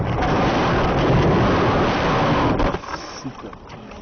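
Car leaving a snowy road and ploughing into deep snow: a loud rushing of snow against the car for a couple of seconds, cut off abruptly as the car comes to rest.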